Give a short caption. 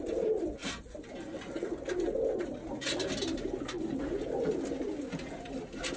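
Birmingham roller pigeons cooing in a loft, many overlapping coos at once, continuously.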